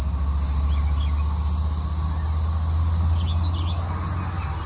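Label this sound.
rumble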